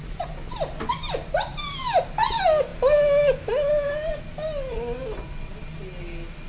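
Alaskan Malamute whining and whimpering: a run of high cries that rise and fall, several drawn out for most of a second, stopping about five seconds in. A dog frightened by thunder.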